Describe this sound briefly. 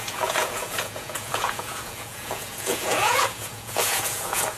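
Coloured pencil scratching over sketchbook paper in quick strokes, with a few sharp taps among them.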